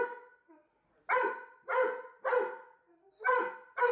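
A dog barking: six short, sharp barks in about four seconds, some coming in quick pairs.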